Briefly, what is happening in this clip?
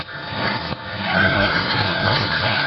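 Several fire apparatus sirens sounding at once, fast yelps overlapping slower wails.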